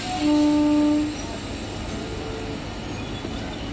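Electric local train's horn sounding one blast about a second long, the loudest sound here, over the steady running noise of the train's coaches moving slowly along the platform.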